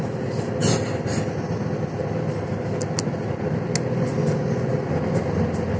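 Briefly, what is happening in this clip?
Mercedes-Benz Citaro C1 Facelift city bus heard from inside the cabin as it accelerates.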